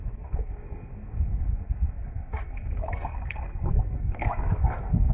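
Shallow pond water splashing and sloshing as a hand moves through it, in two short bouts of crackly splashes, over a low rumble.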